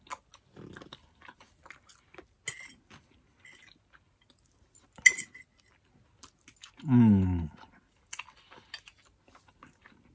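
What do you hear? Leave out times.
Close-up chewing and eating sounds from a mouthful of rice and meat.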